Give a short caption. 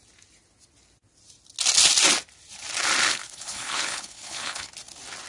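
Dry soap chips and shavings coated in starch crunching and crackling as bare hands squeeze and grind them.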